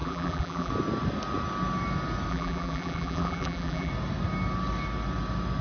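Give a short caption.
Stadler-built Class 755 bi-mode train running at a platform.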